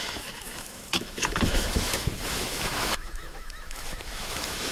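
Geese honking, with a few sharp clicks and loud low thumps about one and a half seconds in.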